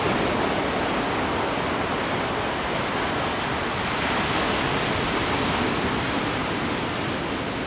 牡丹灣, Mudan Township - In the bay
In the bay, Sound of the waves
Zoom H2n MS+XY